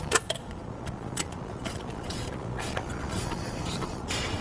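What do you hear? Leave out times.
Hand ratchet wrench clicking and metal tools clinking as bolts are done up on an engine.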